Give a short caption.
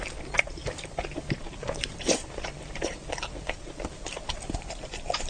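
Close-miked eating: a person chewing mouthfuls of saucy food, with a dense, irregular run of short wet smacks and clicks from the mouth.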